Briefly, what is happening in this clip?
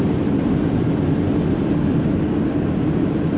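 Cabin noise of a Boeing 737 slowing on the runway after landing: the steady rumble of the jet engines and the airframe, heard through the cabin wall.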